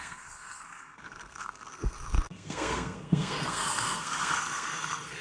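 Exothermic (thermite) weld charge burning in its mold on a copper ground wire, hissing and fizzing as the molten metal forms the weld. There are a few dull thumps a little after two seconds and again about three and a half seconds in.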